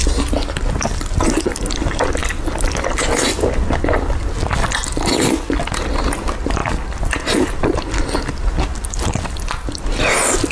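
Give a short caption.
Close-miked eating of thick sauced noodles: wet slurps as the noodles are drawn into the mouth, and chewing, coming irregularly throughout.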